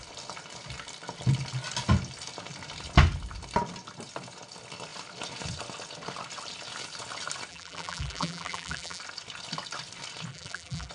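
Karaage chicken pieces deep-frying in hot oil in a stainless steel pot during their second fry for crispness: a steady crackling sizzle. A few sharp clinks of metal tongs against the pot stand out, the loudest about three seconds in.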